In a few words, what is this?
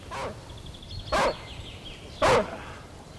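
dog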